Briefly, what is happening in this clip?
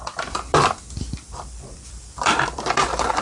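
Cardboard lighter-pouch boxes and Zippo leather belt-clip pouches handled on a tabletop.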